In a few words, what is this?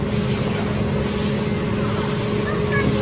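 ambience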